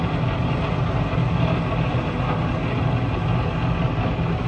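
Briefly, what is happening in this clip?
Low, steady engine rumble of motor yachts under way.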